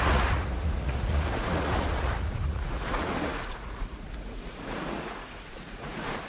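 Wind rumbling on the microphone of a skier moving downhill, with swells of hiss from skis sliding and turning on packed snow about every one and a half seconds. The wind rumble eases about halfway through.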